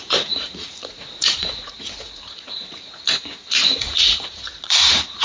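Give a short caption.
Eating sounds: mouth chewing and smacking.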